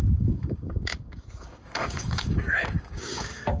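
Handling and rustling noise with a few sharp metallic clicks, about a second in and again half a second later, as a torque wrench and socket are fitted onto a semi truck's belt tensioner.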